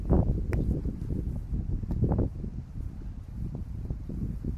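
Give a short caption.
Wind rumbling on the microphone.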